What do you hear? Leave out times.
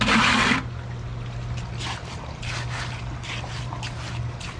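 Wet concrete mix sliding out of a tipped plastic bucket into a hole in a pool deck in three heavy pours.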